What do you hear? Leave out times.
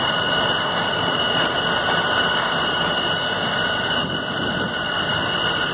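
Steady roar of a fire engine's engine and pump running at pressure, with a fixed high whine on top.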